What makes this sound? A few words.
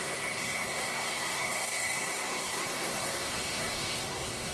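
jet airliner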